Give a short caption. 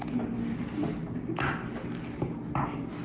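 Playing cards being handled over a wooden table.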